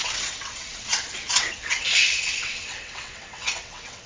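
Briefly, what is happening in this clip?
German shorthaired pointer crunching and chewing raw carrot.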